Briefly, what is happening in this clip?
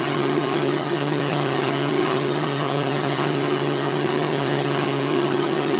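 Hoover Soft and Light upright vacuum cleaner running steadily, its motor giving a constant tone over a hiss of air, while it is pushed back and forth over carpet.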